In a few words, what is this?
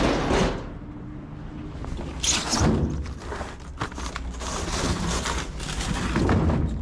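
roll-up door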